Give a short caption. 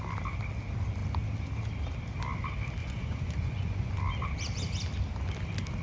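A chorus of frogs calling.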